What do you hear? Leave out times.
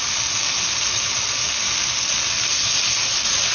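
Flour-dredged cod pieces frying in oil on a flat griddle.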